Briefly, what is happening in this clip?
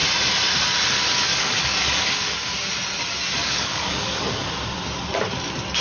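Angle grinder running with its disc against the protruding end of a steel threaded rod: a loud, steady hissing grind.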